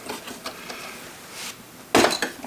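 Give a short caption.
Small metal tabs on a car cassette player's sheet-metal plate being spread open.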